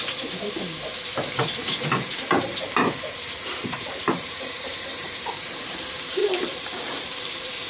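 Chapati cooking on a flat pan over a wood fire, a steady sizzle, with a run of sharp knocks and taps about one to four seconds in and a couple more later.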